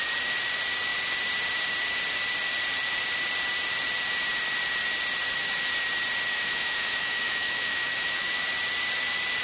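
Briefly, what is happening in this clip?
Steady hiss of cabin noise inside a Symphony light aircraft on final approach.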